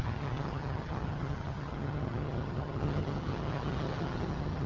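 Car driving slowly: a steady low rumble of engine and tyres on asphalt, with some wind noise.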